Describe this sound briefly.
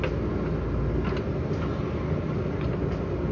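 JCB 3DX backhoe loader's diesel engine running steadily under load as the backhoe arm digs and dumps soil. Scattered clanks and knocks from the bucket and arm run over the engine.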